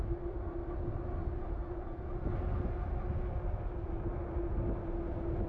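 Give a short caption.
Wind buffeting the microphone on a fat-tire electric bike at speed, over a steady whine from the bike's 750 W hub motor under pedal assist, cruising at its top assist speed of about 21 mph on level three.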